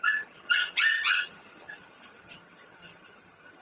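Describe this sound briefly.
Pomeranian dogs yapping.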